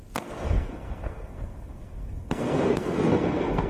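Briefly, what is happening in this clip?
Funke Iskra Line 'Siemanko Sredni' 30 mm single-shot firework shell.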